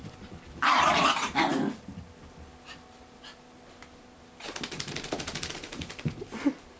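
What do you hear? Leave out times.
Two small dogs, one a dachshund puppy, play-fighting with barks and yips.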